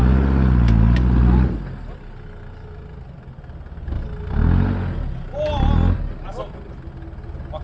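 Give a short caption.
Off-road 4x4's engine revving in repeated bursts as it climbs a muddy, log-strewn track, each burst rising and falling in pitch.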